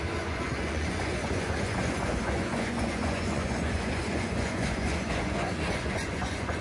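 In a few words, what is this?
freight train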